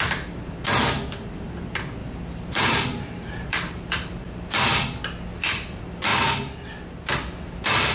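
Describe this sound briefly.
Hammer blows on a Monarch 10EE lathe spindle assembly: about a dozen sharp metal strikes at uneven intervals, shock-loading a part that is stuck on very tight so it will come loose.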